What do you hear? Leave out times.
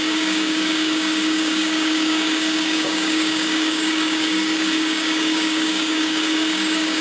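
A few sharp clicks.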